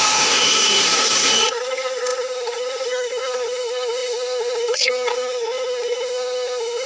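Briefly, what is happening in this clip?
Handheld cordless vacuum cleaner switched on.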